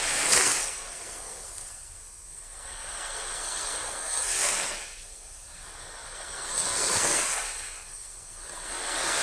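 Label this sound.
ocean waves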